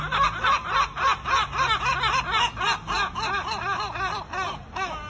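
Two large gulls giving their long call together: a fast run of repeated laughing, yelping notes, about five a second, that tails off near the end.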